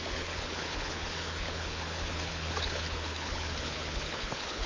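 River current rushing and lapping at the water's surface close to the microphone, an even steady wash, with a low steady hum underneath that stops about four and a half seconds in.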